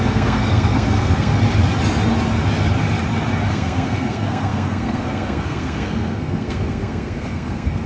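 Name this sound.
train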